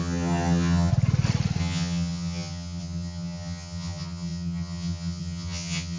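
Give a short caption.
A motor vehicle's engine running as it passes.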